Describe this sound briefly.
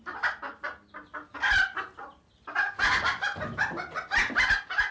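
A flock of hens clucking, with chicks peeping among them. The calls come in quick, overlapping runs with a few brief lulls.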